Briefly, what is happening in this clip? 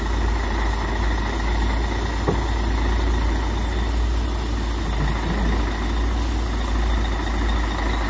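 Log-loaded truck's diesel engine running steadily at low revs, a low drone as the truck creeps slowly across a bridge.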